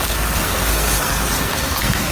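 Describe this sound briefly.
Steady rain hiss with wind rumbling on the microphone while riding a bicycle over wet asphalt.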